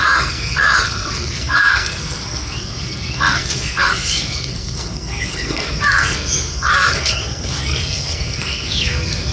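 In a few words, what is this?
crow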